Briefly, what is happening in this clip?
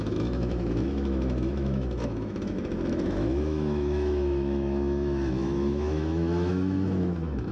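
Gitane Testi Grand Prix moped's 50cc Minarelli two-stroke engine running under way, its pitch rising and falling with the throttle.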